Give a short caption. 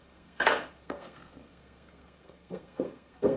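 A printed cardboard sleeve being slid off a white cardboard box: cardboard rubbing and scraping against cardboard in many irregular strokes.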